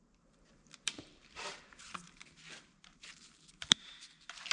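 Rustling and crackling of a Renault J7R engine's wiring harness and its plastic loom being handled and pulled free, with scattered clicks and a sharp click about four seconds in.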